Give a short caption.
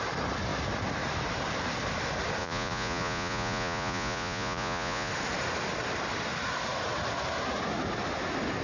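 Ocean surf.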